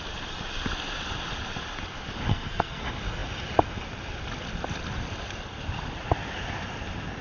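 Wind buffeting the microphone over choppy sea water washing against the jetty rocks, with a couple of sharp clicks about three and a half and six and a half seconds in.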